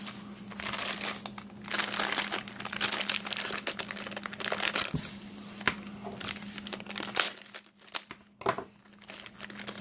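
Clear plastic bags and bubble-wrap packaging crinkling and rustling in irregular bursts as they are handled and opened, with a lull near the end broken by a couple of sharp clicks. A faint steady hum runs underneath.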